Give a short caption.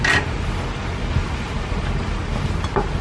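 Kitchen knife clicking on a wooden cutting board as fruit is sliced, with scattered sharp taps, and a spoon scraping in a ceramic bowl.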